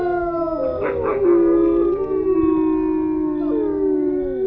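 Several dogs howling together in long, overlapping, wavering howls at different pitches, one sliding down near the end.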